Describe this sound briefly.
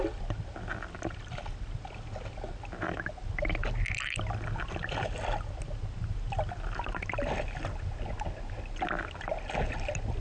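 Underwater sound from a camera held just below the sea surface: water sloshing and bubbling against it in irregular bursts over a steady low rumble.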